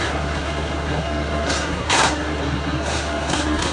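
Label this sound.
vinyl covering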